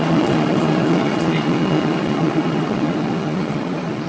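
Cabin noise of a Boeing 737-500 in flight, heard by the window over the wing: the steady rumble of its CFM56-3 turbofan engines and rushing air, with a thin steady whine above it. It grows gradually quieter.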